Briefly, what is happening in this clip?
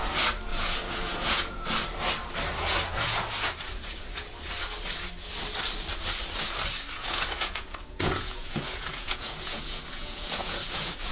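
Folded paper rubbed back and forth over an inked intaglio printing plate in quick repeated wiping strokes, clearing the surplus ink from its surface before printing.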